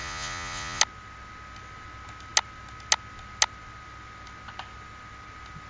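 Computer mouse clicking: about five sharp, separate clicks spread irregularly over several seconds, with a couple of fainter ones between them, over a faint steady high whine.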